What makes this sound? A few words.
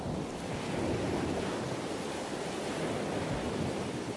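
ocean waves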